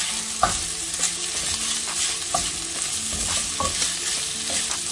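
Ground chicken and vegetable filling sizzling in a skillet while a wooden spoon stirs and scrapes through it, with scattered light clicks of the spoon against the pan.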